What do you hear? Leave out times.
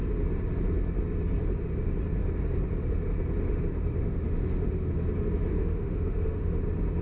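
Class 153 diesel railcar running at speed, heard from inside its rear cab: a steady low rumble of the underfloor Cummins diesel engine and the wheels on the rails.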